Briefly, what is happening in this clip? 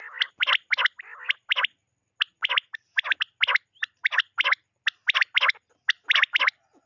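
Common quail calling in fast, dense runs of short rattling notes.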